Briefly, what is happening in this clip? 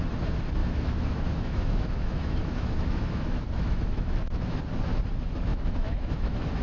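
Steady low rumble of wind buffeting the microphone, over water churning from a passing paddle steamer's stern paddlewheel.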